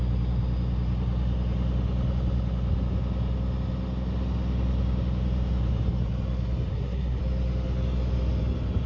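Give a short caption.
A fishing boat's engine running steadily.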